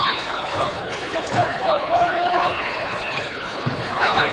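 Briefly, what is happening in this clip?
A basketball being dribbled and bouncing on a hardwood court during play, a quick series of sharp bounces, over a constant hubbub of indistinct voices from players and spectators in the gym.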